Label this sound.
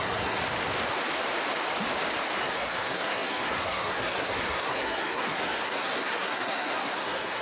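river rapids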